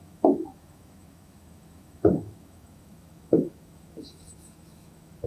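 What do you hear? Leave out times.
A stylus tapping on a touchscreen interactive whiteboard.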